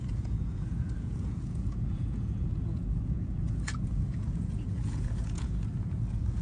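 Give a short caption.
Steady low rumble of the air-conditioning and ventilation inside an Airbus A321neo passenger cabin, with a few light clicks and knocks scattered through it.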